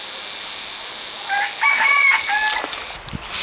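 A rooster crowing once, about one and a half seconds in: a single call with a rising start, a held middle and a falling end, over a faint steady hiss.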